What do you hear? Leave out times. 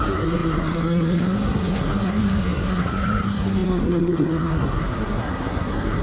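Rotax Max Evo 125cc two-stroke kart engine heard onboard, its pitch climbing as it accelerates along the straight and falling away as it slows for the corners, several times over, under a steady hiss.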